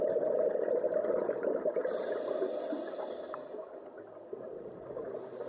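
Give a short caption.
Scuba diver's regulator breathing recorded underwater.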